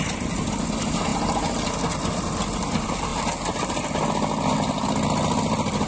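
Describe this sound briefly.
ELİBOL tractor-mounted stone crusher breaking field stones, its rotor making a dense, irregular clatter of knocks over the steady running of the tractor's diesel engine under load.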